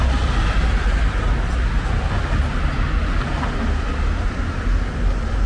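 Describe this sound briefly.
Road traffic on a multi-lane city road, with cars passing one after another.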